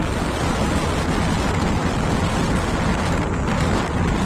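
Strong gusty wind buffeting the phone's microphone with a loud, steady rumble, and wind rushing through tossing trees and banana leaves ahead of a rainstorm.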